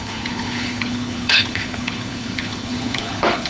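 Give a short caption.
A barber handling pomade jars and combing pomaded hair: a few sharp clicks and taps.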